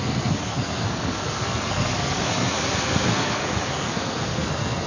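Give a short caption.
Sea surf breaking and washing up the beach in a steady rushing hiss.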